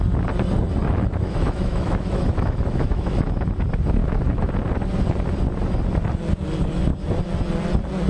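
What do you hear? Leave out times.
Helicopter running steadily: a heavy rotor and engine drone, with wind buffeting the microphone.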